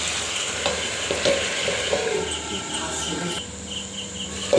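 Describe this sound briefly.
Potato curry frying in oily masala in a kadhai with a steady sizzle, stirred with a spoon that scrapes and clinks against the pan a few times.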